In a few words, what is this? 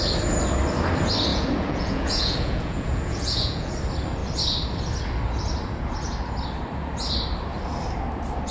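bird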